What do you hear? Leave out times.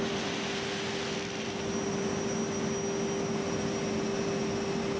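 Automatic panel saw running: a steady hum with a high whine.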